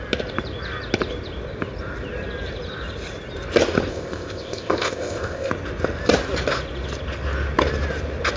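Tennis balls being struck by rackets in a rally on a clay court: a sharp serve hit about three and a half seconds in, then hits alternating between the two players, the nearer player's shots loudest, roughly every two and a half seconds. A few lighter taps come before the serve.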